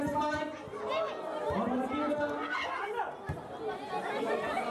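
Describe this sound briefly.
Spectators' chatter and shouting, many voices overlapping at once, with a couple of drawn-out calls.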